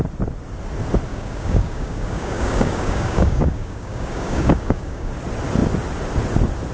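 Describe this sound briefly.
Wind buffeting the camera microphone over a steady wash of ocean noise, gusting unevenly, with two brief sudden dips.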